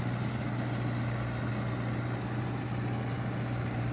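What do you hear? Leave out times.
Mahindra Yuvo 585 DI tractor's four-cylinder diesel engine running steadily under load while it drives a rotavator through wet paddy soil.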